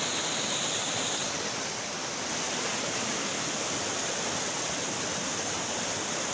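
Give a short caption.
Floodwater from a stream swollen past its danger level, rushing steadily over a submerged bridge.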